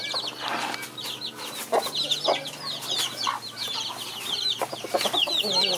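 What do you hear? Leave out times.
Rooster clucking now and then over a constant high, rapid chirping.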